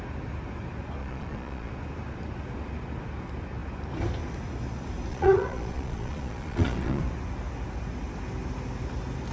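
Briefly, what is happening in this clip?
Rear-loader garbage truck running steadily while its hydraulic packer blade crushes a sofa in the hopper: a string of cracks, knocks and creaks of breaking furniture frame.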